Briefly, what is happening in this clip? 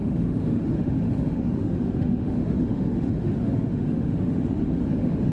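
Cabin noise inside an Airbus A330-300 in flight: a loud, even rumble of engines and airflow with a steady low hum in it, unchanging throughout.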